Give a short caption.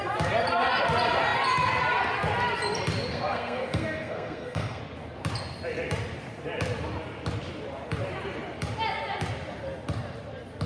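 Basketball bouncing on a hardwood gym floor during play, under many overlapping voices of players, coaches and spectators shouting and calling out, with the hall's echo.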